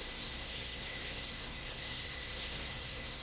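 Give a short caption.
Airbus A400M's four Europrop TP400-D6 turboprop engines running on the ground with propellers turning, a loud steady high-pitched turbine whine over a lower drone.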